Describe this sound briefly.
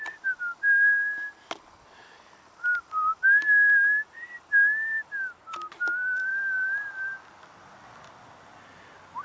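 A person whistling a tune: clear single notes that glide up and down and are held in several short phrases with pauses between them. A few sharp clicks fall among the phrases.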